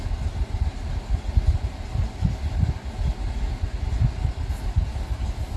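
Wooden spatula stirring and pressing crumbled ground pork in a nonstick pan, heard as irregular soft low thumps over a steady low rumble.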